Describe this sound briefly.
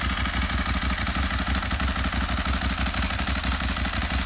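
Ducati 1098S Tricolore's L-twin engine idling through a Termignoni exhaust.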